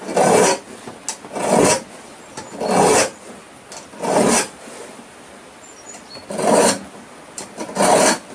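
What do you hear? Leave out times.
Small flat file rasping across the teeth of a two-man crosscut saw blade as they are sharpened.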